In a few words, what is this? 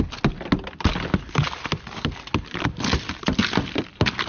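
ice breaking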